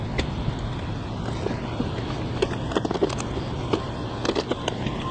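Scattered clicks and knocks of a motorcycle windshield and its metal mounting brackets being handled and pushed into place against the handlebars, the sharpest around two and a half and four and a half seconds in, over a steady low background rumble.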